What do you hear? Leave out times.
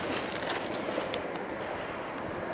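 Five tandem-rotor Chinook helicopters passing at a distance, their rotors a faint, steady low sound.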